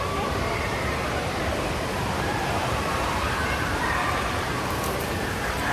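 Steady rushing background noise with faint, distant voices of people talking.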